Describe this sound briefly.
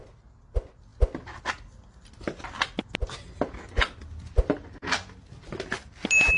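A dog's plastic cone collar knocking and scraping against steps and a door as the dog tries to push through: a long run of irregular knocks and clicks, with some dog sounds among them.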